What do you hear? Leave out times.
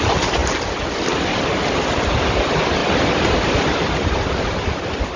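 Branches and leaves brushing and rustling as someone pushes on foot through dense scrub, over a steady rush of wind on the microphone.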